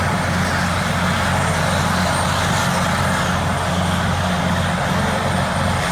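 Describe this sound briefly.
Military transport helicopter idling on the ground, its turbine and rotor running at a steady, unchanging level.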